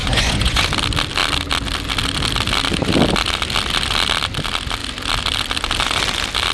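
Bicycle tyres rolling over a gravel road with a steady crackling crunch, with wind on the microphone. A short low sound stands out about two and a half seconds in.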